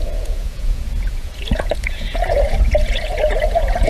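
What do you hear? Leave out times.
Seawater heard muffled from a submerged action camera: a low rumble with faint gurgling, trickling water and a few small clicks.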